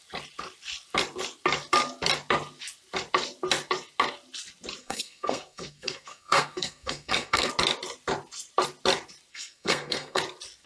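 Wooden spatula stirring sliced onions in a black wok, scraping and knocking against the pan in quick, irregular strokes, a few per second.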